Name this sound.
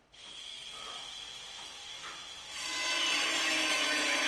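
power tool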